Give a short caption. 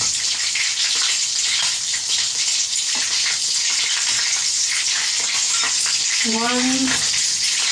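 Breaded chicken drumsticks sizzling steadily in hot sunflower oil in a frying pan as they are lifted out one by one with a fork.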